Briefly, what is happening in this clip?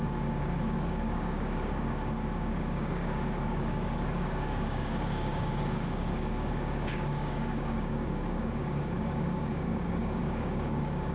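Interior running sound of a Transbus ALX400/Trident double-decker bus with a Cummins ISCe diesel and a Voith D851.3E automatic gearbox.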